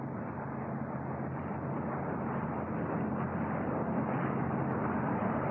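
Droning of propeller aircraft piston engines, a steady low hum under a rushing noise, growing gradually louder.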